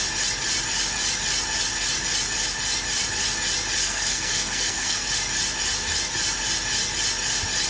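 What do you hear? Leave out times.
Aillio Bullet R1 V2 drum coffee roaster running: coffee beans tumbling and rattling in the rotating drum over a steady fan rush, with a fine, even pulse. This is the drying phase, with the beans near 137 °C and well short of first crack, so no cracks are heard.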